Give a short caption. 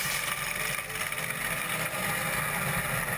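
Top Fuel dragster's supercharged nitromethane V8 on a run, heard through an onboard camera: loud, steady engine and wind noise.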